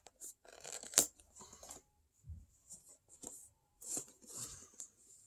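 A cardboard box being ripped open by hand: irregular tearing and rustling of cardboard and packaging in several bursts, with one sharp snap about a second in.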